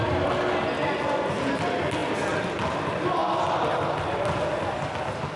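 Indistinct voices echoing in a large sports hall, with a few sharp knocks of balls bouncing on the hard floor.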